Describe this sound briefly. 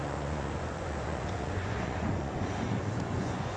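Twin electric motors and propellers of a FlightLineRC F7F-3 Tigercat scale RC model flying past.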